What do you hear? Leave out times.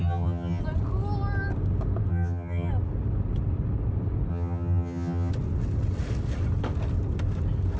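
Steady low rumble of a car heard from inside the cabin.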